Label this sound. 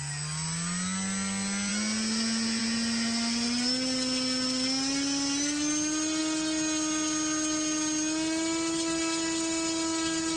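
electric motor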